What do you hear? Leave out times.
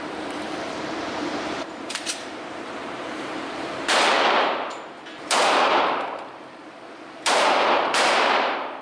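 Glock 19 9mm pistol fired about a dozen times at an irregular pace, single shots with an occasional quick pair, each shot echoing off the walls of an indoor range.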